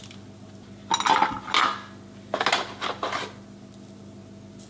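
Metal spoon clinking and scraping in two short rattling spells as sugar is spooned from a bag over a tray of unbaked scones.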